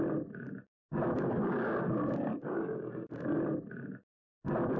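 Tiger roaring: a short roar, then a long one lasting about three seconds, then another starting near the end, each separated by a brief silence.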